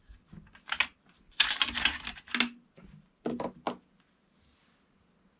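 Metal-on-metal clicks and knocks of the bolt being worked and drawn out of a Uintah bolt-action 224 Valkyrie AR upper receiver, and of it being laid down on the bench. The clicks come in small irregular clusters and stop about three and a half seconds in.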